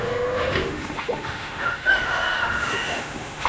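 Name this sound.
rooster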